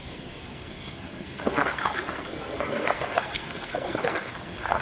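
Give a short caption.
Feet wading through shallow, stony stream water.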